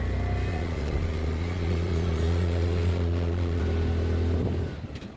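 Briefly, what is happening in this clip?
Vehicle engine running while driving, its pitch rising and falling with speed.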